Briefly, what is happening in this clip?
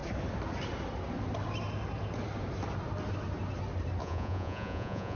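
Pickleball paddles hitting the plastic ball during a doubles rally: a few sharp pops.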